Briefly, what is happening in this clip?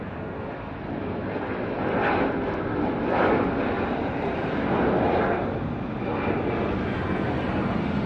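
Airbus A330-343's Rolls-Royce Trent 700 turbofans at take-off thrust as the airliner climbs out: a loud rushing jet noise that swells and eases in waves.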